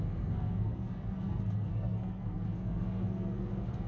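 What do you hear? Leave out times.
Race car engine heard from inside the cockpit at racing speed, its pitch rising and falling with the throttle.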